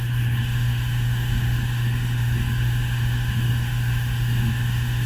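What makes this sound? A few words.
background hum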